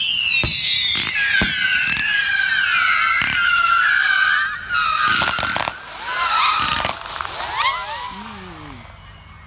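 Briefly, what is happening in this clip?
Aerial fireworks display.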